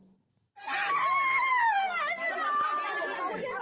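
A woman crying out in a loud, high-pitched wail that slowly falls in pitch, starting about a second in, with other people talking around her.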